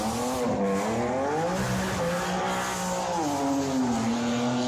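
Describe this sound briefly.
BMW M4's twin-turbo straight-six revving hard with tyres squealing under wheelspin.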